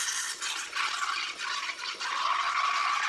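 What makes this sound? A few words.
steam wand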